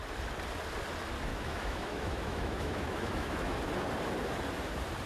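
Ocean surf breaking and washing up the beach, a steady rushing noise that swells a little about four seconds in.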